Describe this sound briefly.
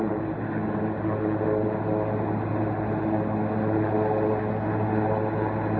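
Helicopter hovering, its rotor and engine giving a steady pitched hum.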